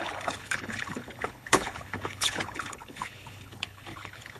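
Small fishing boat's engine idling with a low steady hum, with scattered light clicks and knocks throughout.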